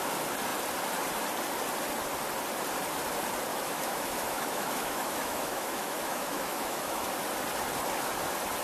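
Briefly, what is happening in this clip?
The Botan River rushing steadily past the bank over rocks and small rapids, a constant, even wash of flowing water.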